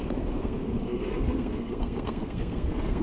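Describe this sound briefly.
Electric mountain bike rolling over a rocky trail: continuous tyre rumble with frequent rattling knocks, and wind buffeting the microphone.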